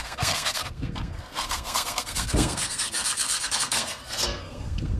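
Metal pizza peel scraping and rubbing across the baking stone of an Ooni pizza oven as it is jerked back and forth to slide a pizza off, a rapid run of rasping strokes that stops near the end.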